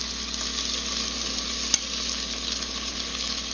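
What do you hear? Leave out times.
Hydrated ground soy protein frying with tomato in a pan, sizzling steadily while a spoon stirs it, with the spoon knocking and scraping against the pan now and then.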